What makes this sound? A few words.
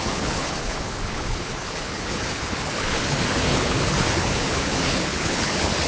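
sea waves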